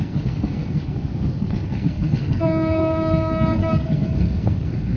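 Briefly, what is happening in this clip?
Freight train wagons loaded with shipping containers rolling past, a steady low rumble.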